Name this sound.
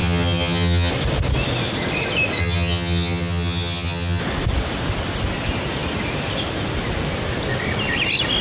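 bird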